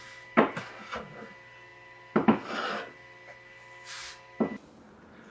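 Woodshop work sounds: several sharp knocks and clatters of wooden pieces being handled, with two short rasping or scraping strokes, over a faint steady hum that stops about four and a half seconds in.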